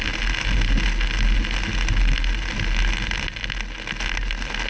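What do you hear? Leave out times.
Heavy rain drumming on a car's roof and windshield, heard from inside the cabin while driving, with tyres hissing on the wet road over a steady low rumble.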